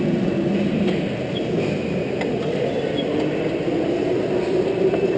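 Electric go-kart motor whining steadily at low speed, with tyre and rolling noise from the kart, as it coasts into the pit lane.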